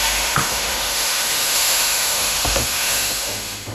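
Blended tomato sizzling in hot oil with fried onions and masala in a nonstick frying pan as it is stirred in with a spatula. The spatula knocks lightly against the pan twice, about half a second in and near three seconds, and the sizzle fades a little near the end.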